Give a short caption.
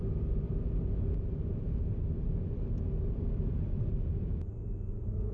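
Volvo V60 Polestar's turbocharged and supercharged 2.0-litre four-cylinder pulling hard at high speed, heard inside the cabin together with wind and tyre noise, its pitch rising slowly.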